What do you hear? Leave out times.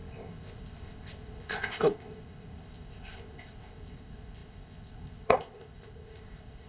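Meat cleaver chopping into a boiled goat head on a wooden chopping board.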